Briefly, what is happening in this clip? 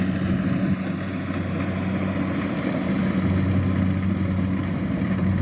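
Kubota DC-70Plus rice combine harvester running steadily as it cuts and threshes rice: an even, deep engine hum with the machine's clatter above it.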